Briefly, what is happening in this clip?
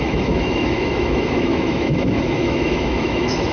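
Passenger train running along the track, heard from the rear of the last coach.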